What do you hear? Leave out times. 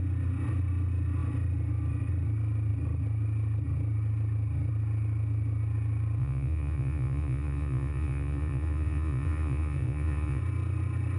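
Honda VTR1000's V-twin engine running steadily while the motorcycle cruises at around 3,500 rpm.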